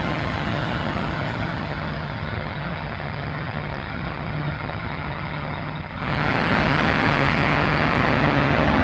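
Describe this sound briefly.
Diesel city buses, including articulated buses, passing close by on a busy multi-lane avenue, their engines and tyres heard over steady traffic noise.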